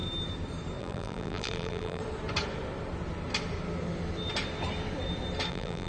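Five sharp ticks, evenly spaced about a second apart, over a steady low hum.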